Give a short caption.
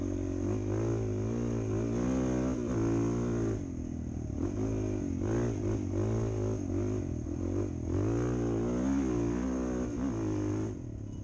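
Suzuki DR-Z400 dual-sport motorcycle's single-cylinder four-stroke engine under way, its pitch rising and falling as the throttle is opened and closed through the gears.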